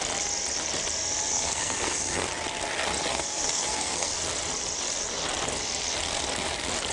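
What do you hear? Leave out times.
String trimmer running at full throttle, cutting grass with a steady high whine.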